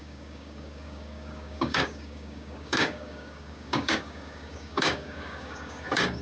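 Old 12 hp diesel engine firing slowly, with five sharp exhaust beats about a second apart starting about one and a half seconds in, over a steady low hum.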